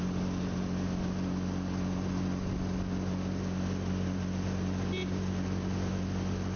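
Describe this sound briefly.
A vehicle engine running steadily with a constant low hum.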